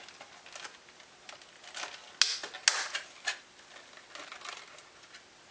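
Clear plastic clamshell packaging crackling and clicking as it is pried open by hand, with two sharp snaps about halfway through, then it goes still near the end.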